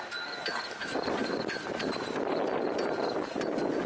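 Hoofbeats of a horse landing over a show-jumping fence and cantering on across sand footing, under a rushing noise that swells from about a second in.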